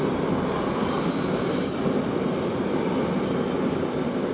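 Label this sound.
steam locomotive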